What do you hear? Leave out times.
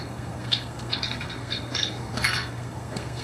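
Scattered small metallic clicks and taps from hand work at the base plate of a metal balcony railing post, over a steady low hum.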